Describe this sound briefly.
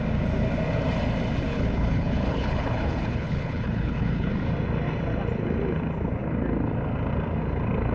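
Eurocopter EC155 B1 helicopter hovering low.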